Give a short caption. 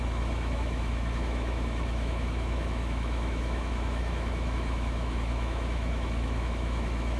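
Bucket truck's engine idling steadily, keeping the boom's hydraulics running.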